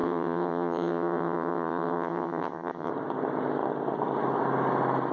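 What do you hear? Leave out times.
Exhaust of a 2007 Dodge Charger Daytona R/T's 5.7-litre HEMI V8, running with cat, muffler and resonator deleted, an X-pipe and SRT8 manifolds.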